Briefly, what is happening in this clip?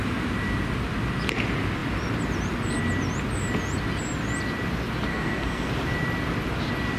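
Outdoor ambience of a large city construction site.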